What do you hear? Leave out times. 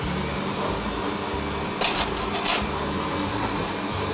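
Electric mixer with a wire whisk attachment running, beating hot boiled potato into a mash.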